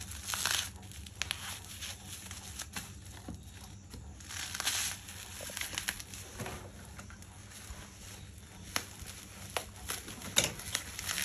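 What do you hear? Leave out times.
Packaging crinkling and tearing as it is handled and opened, in irregular rustles and short sharp crackles.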